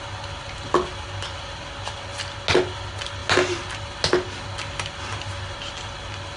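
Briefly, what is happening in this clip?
Hands tapping, smacking and clasping together during sign language, about seven scattered soft taps over a faint steady hum.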